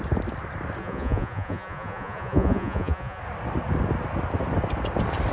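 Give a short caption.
Hoofbeats of a ridden horse moving briskly on soft sand: an uneven run of dull thuds.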